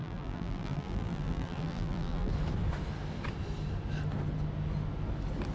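Kenworth semi-truck's diesel engine idling with a steady low hum. A sharp click right at the start and a light knock about two seconds in.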